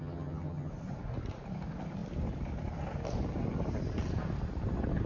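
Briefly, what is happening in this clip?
Skateboard wheels rolling on a concrete garage floor, a steady low rumble, with wind buffeting the moving microphone and a few light clicks.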